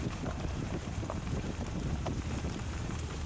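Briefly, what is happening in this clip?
A vehicle driving along a gravel dirt track, heard from a camera mounted on its outside by the front wheel: wind buffeting the microphone over the rumble of the tyres rolling on gravel, with many small ticks of stones.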